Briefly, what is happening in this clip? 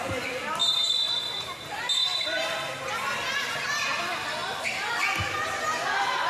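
Basketball game sounds on a concrete court: a basketball being dribbled, with players and onlookers calling out over one another.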